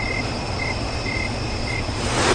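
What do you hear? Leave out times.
Night-time insect ambience: a steady high-pitched drone of crickets.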